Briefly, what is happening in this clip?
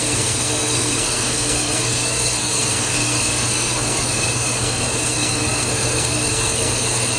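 Live steam hissing steadily through a Dunham No. 1 steam trap and out of its outlet, with a steady low hum beneath. The trap has failed to seal back up and is blowing steam through.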